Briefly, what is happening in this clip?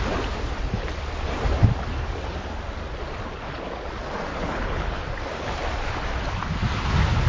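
Wind buffeting the microphone outdoors, a steady low rumble that swells and eases.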